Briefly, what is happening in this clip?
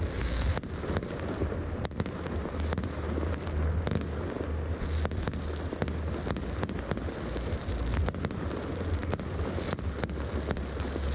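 New Year's Eve fireworks display: many sharp bangs and crackles in quick, unbroken succession over a steady low rumble.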